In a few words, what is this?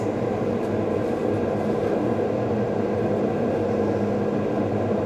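fan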